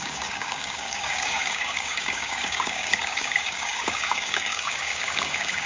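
A thin stream of water running steadily into a miniature toy sink, with small splashes and drips.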